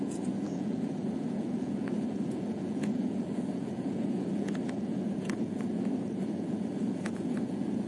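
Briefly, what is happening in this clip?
Steady, low noise of engines and airflow inside a jet airliner's cabin in flight.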